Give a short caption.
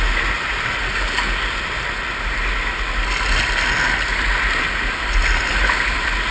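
Steady rush of whitewater rapids churning around a boat at water level, a constant hiss of moving water with no let-up.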